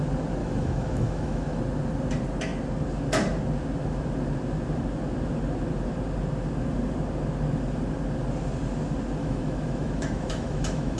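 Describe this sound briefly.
Steady drone of ship's machinery with a constant hum, broken by sharp knocks like hammer blows.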